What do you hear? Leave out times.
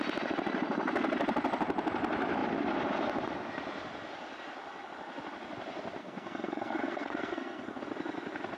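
Boeing CH-47 Chinook tandem-rotor helicopter flying past, its rotors thudding and its turbines running.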